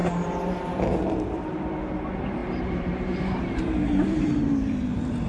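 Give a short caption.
Race car engines running at speed on a circuit.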